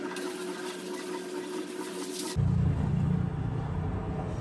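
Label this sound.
burner caps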